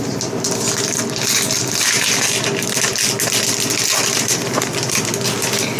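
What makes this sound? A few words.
foil wrapper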